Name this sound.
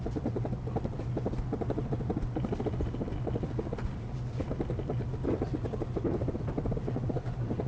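technical pen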